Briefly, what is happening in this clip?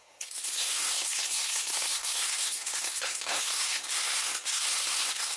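Thin clear plastic packaging bag crinkling and crackling continuously as it is torn open and handled, full of marshmallows being tipped out.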